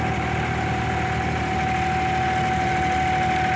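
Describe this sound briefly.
Boat's engine running steadily underway, a constant low hum with a steady whine above it.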